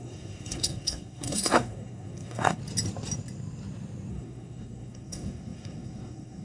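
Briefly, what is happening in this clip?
Scattered light clicks, clinks and rustles of a printed book and a phone being handled.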